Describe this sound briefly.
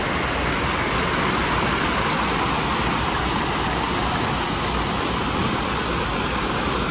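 Steady rushing water of a small rock-garden waterfall.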